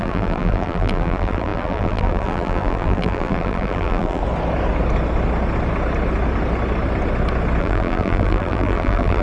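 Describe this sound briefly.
Large truck's diesel engine running at idle.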